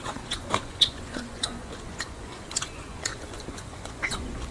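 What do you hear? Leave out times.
Close-up eating sounds of people eating khichuri by hand.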